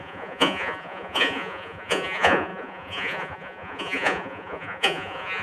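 Metal spatula scraping and knocking against an iron kadai as a bean and potato curry is stirred, in irregular strokes about once a second.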